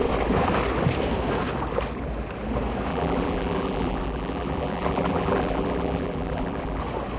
Dubrovnik Rocky Beach Sea by the Wall 02
Recorded at the beach of the City Wall of Dubrovnik, Croatia
Adriatic, Beach, Croatia, Dubrovnik, Ocean, Rocks, Sea, Splash, Summer, Wall, Water, Waves